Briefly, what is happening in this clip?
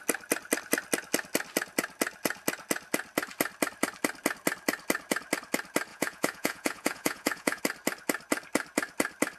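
James Maiwald model flame licker (vacuum) engine running steadily on its spirit burner, making a fast, even clacking rhythm of sharp clicks.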